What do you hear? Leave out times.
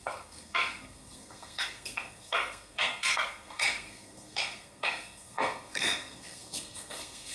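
Wooden spoon knocking and scraping against a glass bowl to get the herb salad out, a long irregular series of sharp clicks and knocks.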